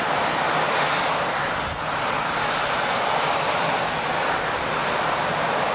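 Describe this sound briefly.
Airbus A320-214's CFM56 turbofan engines running at idle, a steady jet noise with a faint high whine.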